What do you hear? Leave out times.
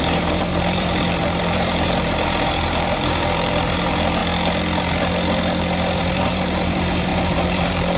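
Excavator-mounted vibratory pile hammer running continuously, a loud, steady rapid rattle as it vibrates a pile into the soil. Under it is a low engine and hydraulic hum that shifts in pitch a few times.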